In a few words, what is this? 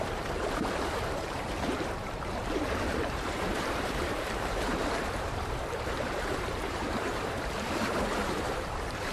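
stream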